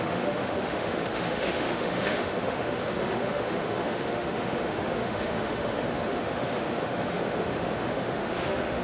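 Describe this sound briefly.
Steady rushing noise like wind on the microphone, with a few faint clicks and rustles.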